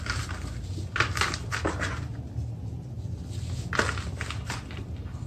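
Pressed red sand cubes crushed and crumbled by hand in a plastic basin: a handful of short gritty crunches, the loudest a little over half a second in and about three and a half seconds in, over a steady low hum.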